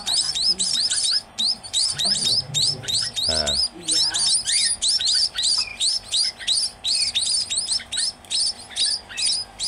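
Young munia chicks calling from the hand: a rapid, steady run of short high chirps, about five or six a second, with a couple of brief pauses.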